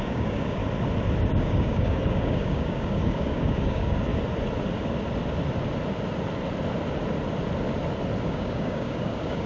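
Steady rushing of a fast, flood-swollen river, with wind on the microphone.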